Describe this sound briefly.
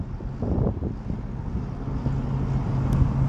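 John Deere 8440 four-wheel-drive tractor's 7.6-litre six-cylinder diesel engine running as the tractor drives off and turns, pulling hard enough to throw black exhaust smoke.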